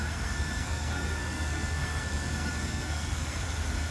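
Steady low rumble of city street background noise, with a faint steady high-pitched whine over it.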